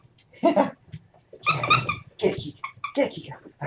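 Small dogs playing, with a sharp, high-pitched bark about two seconds in among other short dog sounds.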